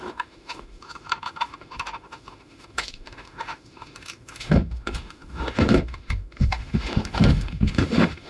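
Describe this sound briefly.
Diagonal cutters snipping the wires and connectors off a vacuum cleaner motor, with irregular clicks, snaps and the clatter of hand tools and wire offcuts set down on the cart's tray.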